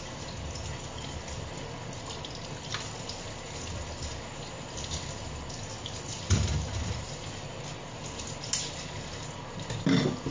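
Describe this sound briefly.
Kitchen faucet running into a stainless steel sink while mussels are rinsed by hand, with about ten irregular sharp clacks as the mussel shells and scissors are handled.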